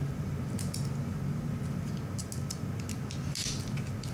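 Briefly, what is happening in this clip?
Light, scattered clicks and ticks of a small screwdriver working the screws of a metal XLR connector body.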